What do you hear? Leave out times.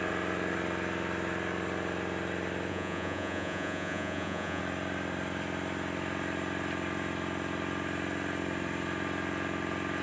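Excavator's diesel engine running steadily.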